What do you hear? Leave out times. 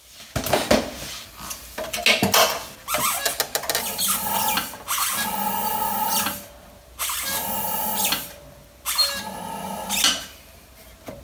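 Potter's wheel spinning while a trimming tool shaves clay from a pot, heard as scraping with a steady machine hum.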